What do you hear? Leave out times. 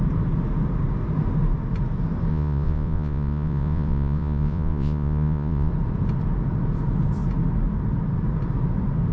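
Steady low road and tyre rumble inside the cabin of a moving Hyundai Kona Hybrid.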